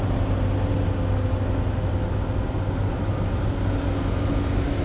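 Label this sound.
backup alarm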